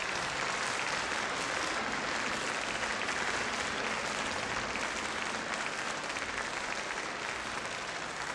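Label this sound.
audience applause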